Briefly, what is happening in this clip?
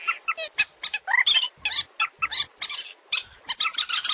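Purple swamphens calling.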